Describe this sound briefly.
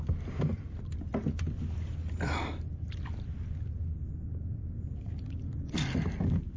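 Large speckled trout splashing and thrashing at the surface beside a kayak as it is gripped and lifted aboard, with a few short splashes and knocks.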